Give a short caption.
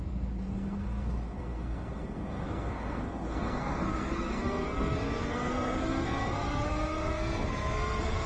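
Talaria Sting R MX4 electric dirt bike's motor whining as it accelerates. After a low rumbling noise with a few clicks.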